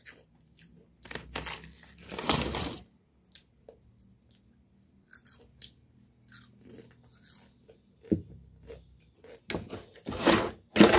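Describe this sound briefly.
Close-up crunching and chewing of Piattos potato chips: a run of crisp crackles.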